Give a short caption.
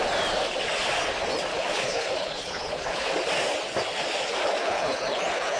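African elephants wading in a shallow waterhole: a steady wash of sloshing and splashing water, with a few faint high bird chirps over it.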